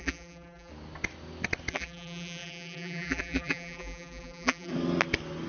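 Broekhoff Multicolor Parade, a Category F2 consumer firework, burning with a hiss and sharp crackling pops scattered throughout, louder for a moment about five seconds in.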